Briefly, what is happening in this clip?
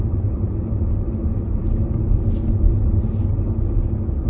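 Steady low rumble of a car's engine and tyres on the road, heard from inside the moving car's cabin.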